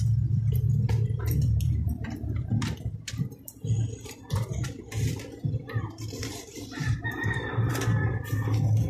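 Chickens clucking, with a rooster crowing once about seven seconds in, under scattered clicks and knocks from the phone being handled.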